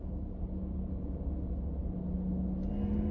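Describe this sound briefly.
Inside the cabin of a Porsche Taycan Turbo electric car at highway speed.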